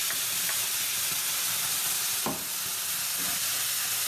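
Ground spice paste sizzling loudly in hot oil in a kadhai, a dense steady frying hiss, with one sharp knock about halfway through.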